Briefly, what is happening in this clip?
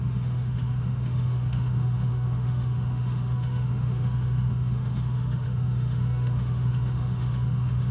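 Combine harvester running as it cuts soybeans: a steady engine drone with a strong low hum, growing slightly louder as the machine comes closer.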